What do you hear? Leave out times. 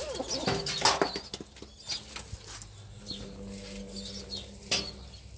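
Serbian highflyer pigeons flapping their wings in short flurries, with pigeons cooing in between.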